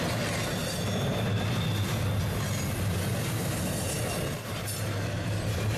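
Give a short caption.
Freight cars of a CSX intermodal train rolling past: a steady loud rumble of steel wheels on rail.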